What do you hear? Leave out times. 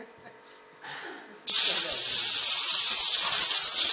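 Compressed-air blow gun hissing in blasts.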